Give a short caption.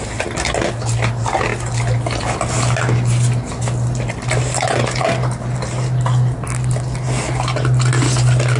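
Dogs crunching and chewing dry kibble taken from a hand, with many small crackles and clicks.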